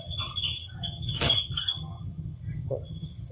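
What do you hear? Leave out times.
Marker pen squeaking and scratching on a whiteboard in short strokes as words are handwritten, over a steady low hum.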